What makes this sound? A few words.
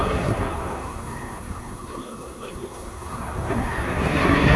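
wind noise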